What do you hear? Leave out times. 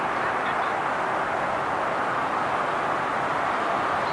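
Airport ambience: a steady rush of jet aircraft engine noise across the airfield, even and unbroken.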